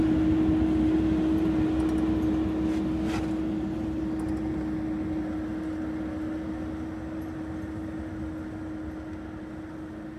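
Caterpillar backhoe's diesel engine running steadily with a constant tone, growing gradually fainter as the machine drives away down the snowy driveway.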